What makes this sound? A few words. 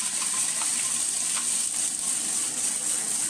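food processor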